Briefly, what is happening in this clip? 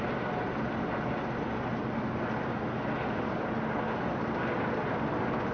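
Airbus AS365 Dauphin twin-turbine helicopter in flight, its rotor and engines making a loud, steady noise with no breaks.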